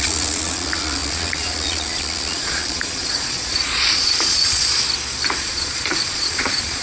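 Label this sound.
insects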